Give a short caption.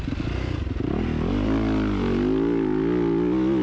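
2022 Yamaha YZ450F's 450cc single-cylinder four-stroke engine being ridden hard on a dirt track, its pitch rising and falling over and over as the throttle opens and closes through gear changes, heard from the rider's seat.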